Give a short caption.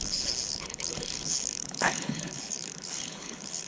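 Spinning reel ratcheting as a hooked bass is fought and wound in, over a steady high hiss.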